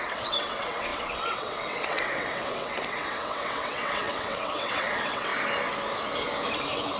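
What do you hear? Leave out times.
Birds chirping in short calls over a steady background hum.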